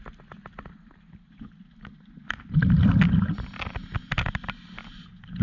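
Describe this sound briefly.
Water gurgling and sloshing around a submerged camera.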